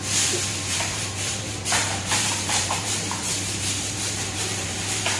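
Aluminium foil crinkling and rustling in irregular bursts as hands press and smooth it over the top of a large cooking pot, over a steady low hum.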